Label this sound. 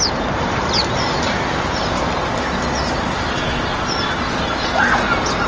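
songbird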